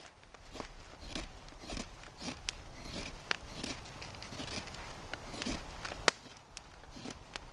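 Footsteps on the forest floor, an uneven pace of roughly one to two steps a second, with two sharp snaps, one about three and a half seconds in and a louder one just past six seconds.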